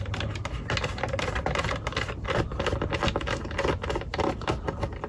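Screwdriver working a small screw set in a plastic case, with irregular light clicks and scrapes of the metal tip against the screw and the plastic.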